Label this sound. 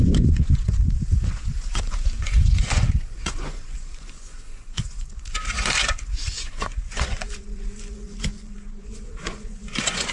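digging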